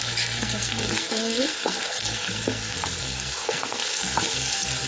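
Chicken, carrots and cabbage sizzling in hot oil in a wok with soy sauce just added, stirred with a slotted spatula that knocks against the pan about six times in the second half.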